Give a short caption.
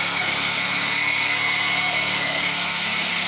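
Honda riding lawn tractor's engine running steadily as the tractor drives off, with a steady high whine over the engine note.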